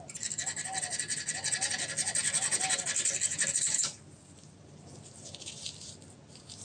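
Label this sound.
hand filing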